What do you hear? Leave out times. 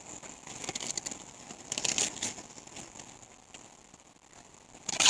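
Dry husk leaves being torn and peeled by hand off an ear of red corn: soft rustling with a few sharp rips.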